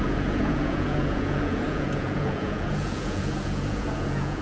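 Steady low hum and hiss of train-station machinery in a large indoor concourse, with a low tone that pulses on and off about every half second.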